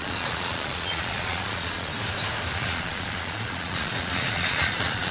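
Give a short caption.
BNSF double-stack intermodal train's loaded well cars rolling past, a steady rumble of steel wheels on rail, with brief high-pitched wheel squeals a few times.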